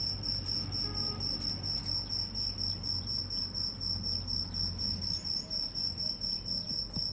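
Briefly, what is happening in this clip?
Cricket chirring: one high, steady pitch pulsing rapidly and evenly.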